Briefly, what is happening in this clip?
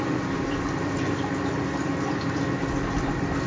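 Breaded chicken cutlets deep-frying in hot oil: a steady sizzle.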